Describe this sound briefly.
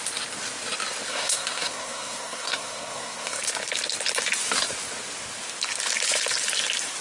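Metal ladle stirring thick curry sauce in a steel wok, with bursts of sizzling and scraping and a few sharp clinks of the ladle on the pan.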